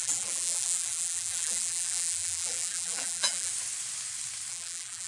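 Potatoes, tomato and ground spice paste sizzling in oil in an aluminium kadai as a spatula stirs them, with a couple of sharp knocks of the spatula against the pan. This is the masala being fried down (kosha) in the pan.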